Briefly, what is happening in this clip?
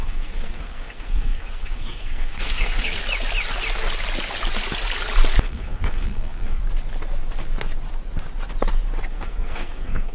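Footsteps along a woodland trail, heard as scattered crunches over a steady low rumble of wind on the microphone.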